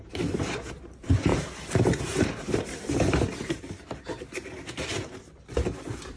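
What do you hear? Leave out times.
Cardboard wine shipping box being handled: its flaps and folded cardboard insert rustling, scraping and knocking irregularly as hands open it.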